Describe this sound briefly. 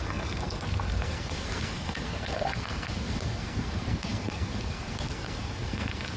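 Water gurgling and sloshing as a water-filter bag is dipped and filled in a shallow creek.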